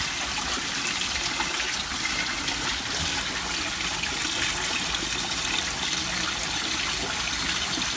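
Water running steadily into a gold-panning trough, a continuous trickle.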